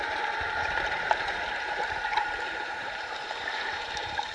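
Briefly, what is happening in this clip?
Underwater sound from an action camera held just below the sea surface: a steady, muffled water hiss.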